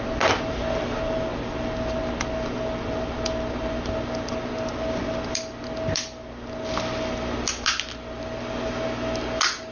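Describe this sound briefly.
Sharp clicks and snaps of a thin metal screwdriver prying at the clear plastic cover of an old Alco isolation relay.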